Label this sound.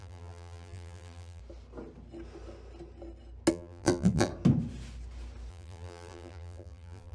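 hammer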